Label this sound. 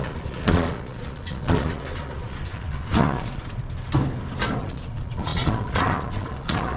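metal grill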